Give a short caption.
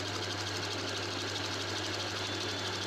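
Vacuum cleaner running steadily over a carpet mat, sucking up sparkly debris, with a steady motor hum.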